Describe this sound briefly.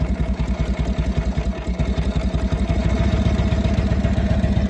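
Harley-Davidson WLA's 45 cubic inch flathead 45-degree V-twin running with an even, rapid pulse.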